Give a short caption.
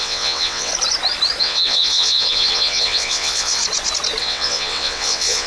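Riverside birdsong: rapid, high chirping and trilling phrases that go on without a break, over a faint trickle of water.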